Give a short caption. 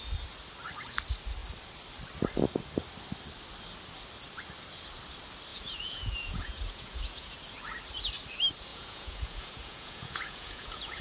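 Steady, high-pitched insect chorus of crickets trilling, with a few brief faint bird chirps and several low rumbles.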